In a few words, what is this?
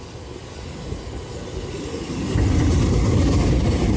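tram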